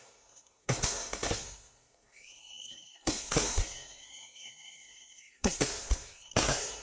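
Fireworks going off in clusters of sharp bangs and crackles, a new cluster every second or two. Between bursts in the middle, a high whistling tone rises, holds and wavers for a few seconds.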